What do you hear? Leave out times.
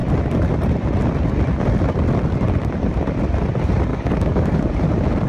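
Loud, steady rush of wind buffeting a microphone held outside a fast-moving Gatimaan Express coach, mixed with the train's running noise on the track.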